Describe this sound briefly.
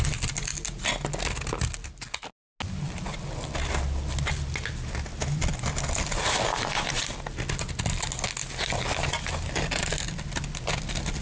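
Knife blade slicing thin plates off a bar of dry, hardened soap: a dense run of crisp crackling and scraping as the brittle flakes break away.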